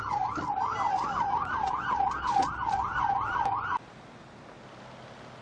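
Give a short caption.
Police car siren in yelp mode.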